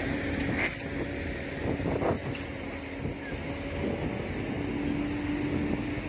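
Steady engine hum over a low outdoor rumble, with a few faint metallic clinks.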